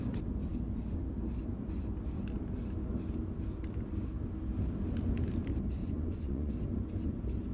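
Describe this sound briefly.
Paint being sprayed onto the aerator's motor housing.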